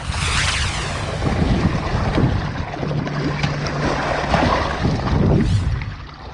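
Wind buffeting the microphone over small waves lapping against shoreline rocks, with a brief whoosh about half a second in; the sound cuts off abruptly near the end.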